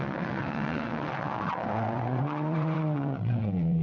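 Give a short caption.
Mk2 Ford Escort rally car at full throttle.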